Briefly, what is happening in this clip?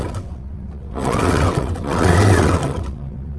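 Electric domestic sewing machine stitching through fabric in three short runs. Its motor speeds up and slows down within each run, with brief pauses between them.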